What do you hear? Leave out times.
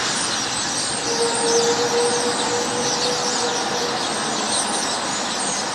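Many small birds chirping together in a dense, continuous dusk chorus.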